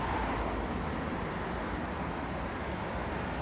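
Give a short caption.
Street traffic noise with trams moving along street tracks.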